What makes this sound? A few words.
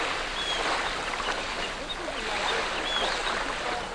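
waves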